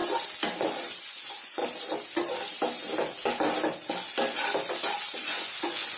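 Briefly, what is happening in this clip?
Sliced onions sizzling in hot oil with mustard seeds and urad dal in a nonstick pan. They are stirred with a spatula that scrapes and knocks against the pan in quick repeated strokes over a steady frying hiss.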